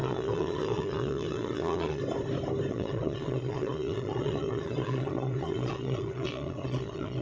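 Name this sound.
boat engine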